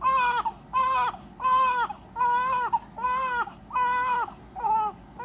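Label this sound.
baby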